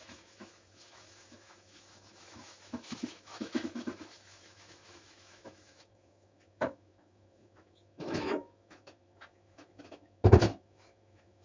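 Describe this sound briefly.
A sponge wiping a granite countertop.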